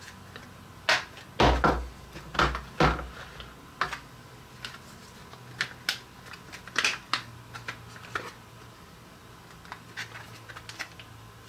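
Hard plastic parts of a Kellogg's Rice Krispies Treats Maker clicking and knocking together as the cutter and handle pieces are fitted into their slots. The sharp clicks are scattered and irregular, with a few heavier knocks about one and a half to two and a half seconds in.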